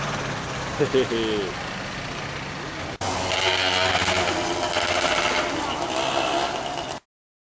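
Street ambience with a steady low engine hum and a short laugh about half a second in. After an abrupt cut about three seconds in, louder outdoor hiss with voices takes over, and the sound drops out completely shortly before the end.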